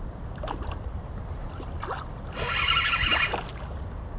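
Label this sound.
fishing reel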